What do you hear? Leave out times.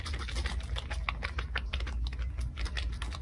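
Kitten suckling from a plastic feeding bottle: faint, quick, irregular clicks of its mouth working the nipple, over a low steady hum.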